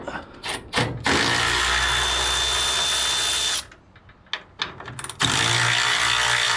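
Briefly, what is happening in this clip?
Power drill driving screws out of the engine-lid brackets.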